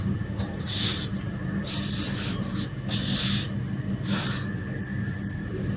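Ballpoint pen and paper: about five short, faint scratches roughly a second apart as the pen writes and the sheet is shifted under the hand.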